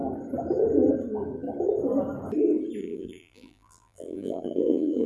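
Domestic pigeons cooing, a low throaty coo that breaks off about three seconds in and starts again near the end: the courtship cooing of a pigeon pair.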